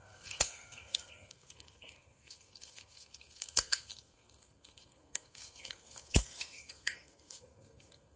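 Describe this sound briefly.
Zippo 150ZL Black Ice windproof lighter being handled: a few sharp metallic clicks and clinks with softer scraping between, as the case is worked and the chrome insert slides up out of it.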